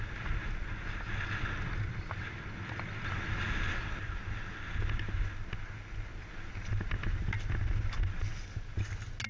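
Bicycle ridden along a bumpy dirt singletrack. Wind buffets the bike-mounted camera's microphone over an uneven rumble from the tyres and frame, with scattered sharp knocks and rattles over bumps; the loudest knock comes about nine seconds in.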